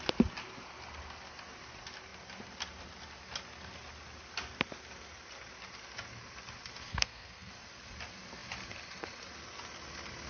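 HO-scale model diesel locomotive and freight cars running on track: a steady faint hiss of wheels and motor, with scattered sharp clicks, the loudest a quick cluster near the start and a single one about six and a half seconds in.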